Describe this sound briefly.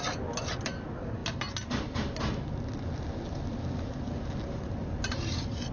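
Breakfast cooking: metal utensils clinking and scraping against pans and dishes while food sizzles, over a steady low hum.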